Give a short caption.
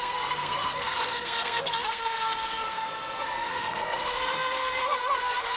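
Electric Mini Mono radio-controlled racing boat running at speed: a steady high-pitched motor and propeller whine that wavers slightly in pitch.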